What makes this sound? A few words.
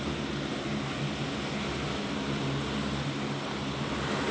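turboprop engine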